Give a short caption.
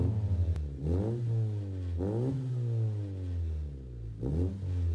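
2018 Honda Civic RS turbocharged four-cylinder breathing through a full turboback exhaust with titanium mufflers, revved in quick throttle blips while stationary.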